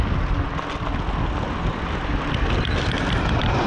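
Wind buffeting the microphone on a moving bicycle, over a steady low rumble from the ride over rough, broken tarmac. A few short high ticks come in about two and a half seconds in.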